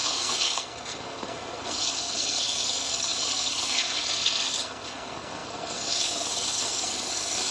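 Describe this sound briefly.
Homemade circular-saw sawmill (gergaji srekel) ripping teak planks lengthwise: a loud, high rasping hiss as each board feeds through the blade.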